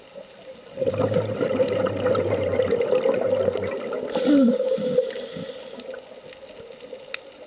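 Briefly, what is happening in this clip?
Scuba regulator breathing heard underwater.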